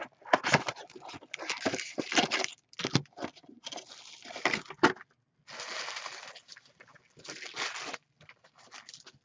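Plastic shrink wrap and cardboard being torn, crinkled and handled as a sealed hobby box of trading cards is opened. The sound comes as irregular crackles and clicks, with a longer stretch of rustling about five and a half seconds in.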